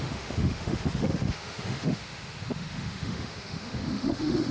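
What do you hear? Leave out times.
Small waves breaking and washing up a sandy beach, with wind gusting against the microphone in irregular low rumbles.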